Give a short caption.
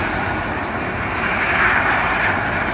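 Jet engines of a Boeing 767-300ER (Rolls-Royce RB211s) heard from afar as it rolls along the runway after landing. A steady engine noise that swells a little at times, with a faint whine slowly falling in pitch.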